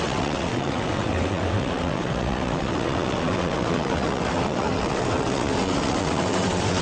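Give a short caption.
City street traffic on rain-wet pavement: a steady hiss of tyres on the wet road over a low engine hum, swelling a few times as vehicles pass.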